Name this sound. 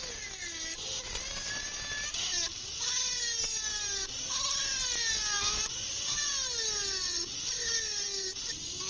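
rotary tool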